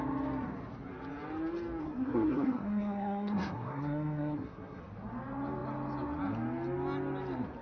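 Cattle mooing over and over, several low calls overlapping one another, easing off near the end.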